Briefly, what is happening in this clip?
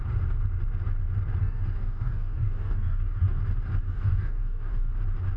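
Audi A3 driving at a steady pace, heard from a camera mounted outside low on the body beside a front wheel: an even, steady rumble of road and wind noise.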